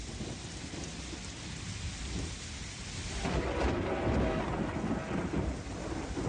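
Steady rain with rolling thunder, the low rumble swelling from about three and a half seconds in.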